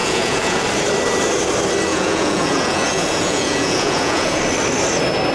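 Steady mechanical running noise of a 1/14-scale radio-controlled crawler dozer driving down a lowboy trailer's ramp, with a few faint high squeaks about halfway through and near the end.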